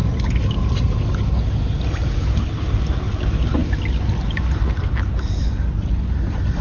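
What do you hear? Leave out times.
Steady low hum of a sportfishing boat's engine running, with a few light clicks and knocks of tackle being handled.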